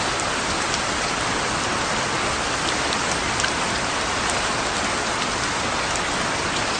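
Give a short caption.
Steady rain falling, an even hiss with scattered sharp ticks of single drops landing close by.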